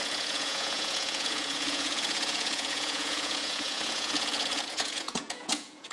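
Industrial pattern-sewing machine stitching through layered nylon webbing at a fast, steady rate. The stitching stops about five seconds in, followed by a few sharp clicks.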